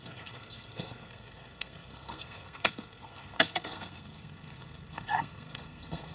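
Wet squishing and slapping of raw chicken wings being tossed by gloved hands with chopped chili marinade in a stainless steel bowl, with two sharp clicks a little past the middle. A chicken calls briefly in the background about two-thirds of the way through.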